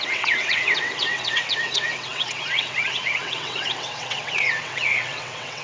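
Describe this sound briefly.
Wild turkey gobbling amid a dawn chorus of songbirds, whose short chirps and repeated runs of evenly spaced notes are the loudest sounds throughout.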